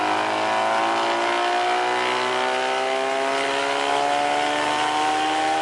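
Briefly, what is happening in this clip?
Ford Focus RS MK3's turbocharged 2.3-litre four-cylinder with a Milltek sport exhaust, running under load on a chassis dyno.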